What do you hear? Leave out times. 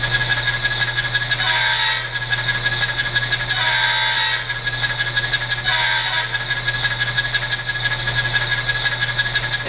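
Factory sound decoder in an N-scale Atlas ALCO S-2 model diesel switcher playing the locomotive's idling engine through its tiny speaker: a steady, buzzy chug.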